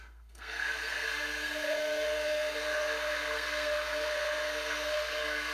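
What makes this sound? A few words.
saxophone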